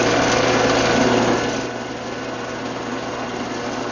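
Drill press motor running while a small twist bit drills a shallow hole into an aluminium block. About two seconds in the sound drops to a quieter steady run.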